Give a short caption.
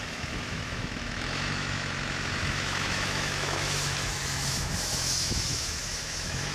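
John Deere 4500 compact tractor's diesel engine running at a steady speed as it drives past, with a few short knocks and clanks from the machine.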